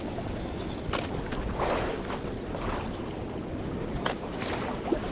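Wind buffeting the microphone over open sea, a steady low rumble, with sea water slapping and splashing against a small outrigger boat in several short bursts.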